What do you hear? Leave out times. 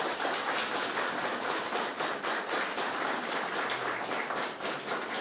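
Audience applauding steadily, many pairs of hands clapping together.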